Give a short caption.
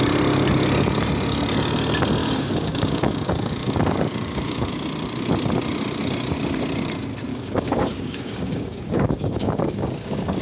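Rickshaw engine running steadily as the rickshaw drives along a road, heard from on board.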